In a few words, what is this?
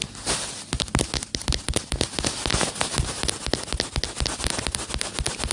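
tapping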